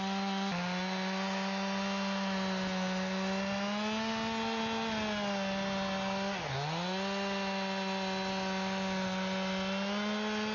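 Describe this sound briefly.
Chainsaw running near full throttle as it cuts lengthwise along the top of a log.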